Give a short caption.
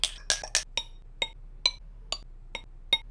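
A spoon and spatula knocking, clinking and scraping against a bowl and a cooking pan while ingredients are mixed and stirred. This comes as clusters of sharp clinks, some ringing.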